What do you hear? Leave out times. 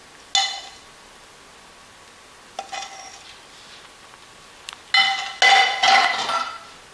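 A ceramic plate clinking on a stone countertop as it is handled.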